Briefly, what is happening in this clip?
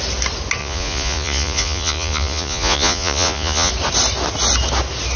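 Pencil scratching on a small plywood plate.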